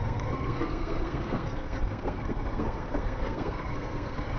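Motorcycle engine running at low road speed on a rough dirt track, picking up a little speed, with a steady low rumble throughout.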